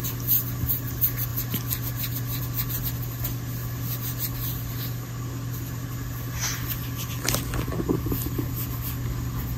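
A cat licking a person's hand: quick, repeated rasping strokes of its rough tongue on skin, over a steady low hum. A brief louder rustle comes about two-thirds of the way through.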